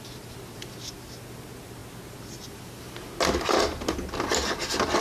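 Plastic miniatures being handled against a plastic insert tray: faint ticks at first, then a cluster of sharp clicks and scrapes about three seconds in as a figure is put back into the tray and another taken out.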